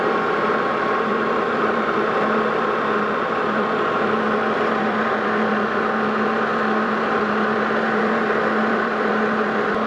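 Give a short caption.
Metal lathe running while a threading tool takes a first pass on an 8-threads-per-inch Acme thread in a long, thin shaft.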